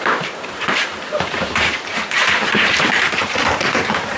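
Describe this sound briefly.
Old English Sheepdog puppies playing and scuffling on a carpeted floor.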